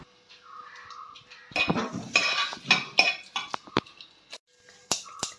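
Metal kitchenware clinking and clattering: a quick run of sharp ringing strikes begins about one and a half seconds in, then thins to a few single clinks.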